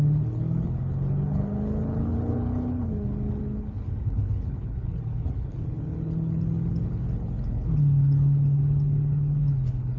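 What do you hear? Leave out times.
A 2017 Dodge Challenger Scat Pack's 392 Hemi V8 (6.4 litres) is heard from inside the cabin while driving.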